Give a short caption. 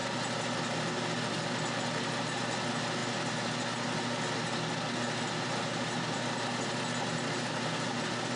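12-inch Atlas/Craftsman metal lathe running steadily: an even motor-and-drive hum with several steady tones.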